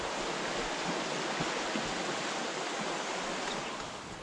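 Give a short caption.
Steady rushing of a fast mountain river, with a few faint low thumps.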